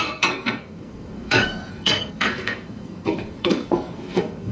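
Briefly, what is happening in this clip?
Kitchenware clattering as it is handled and put away: irregular clinks and knocks of dishes and containers.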